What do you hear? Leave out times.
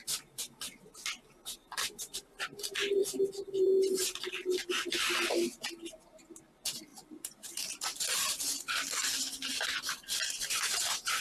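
Origami paper being folded and creased by hand: irregular crinkling and rustling with frequent sharp crackles as the stiff, layered paper is pinched and shaped.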